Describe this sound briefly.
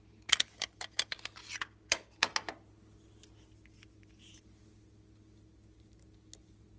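Glossy slime with glitter and toppings being handled, making short bursts of sticky crackling and tearing.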